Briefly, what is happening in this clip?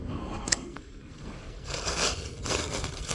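Close rustling and crinkling.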